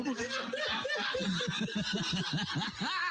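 A man chuckling: a long run of short laugh pulses, about five a second.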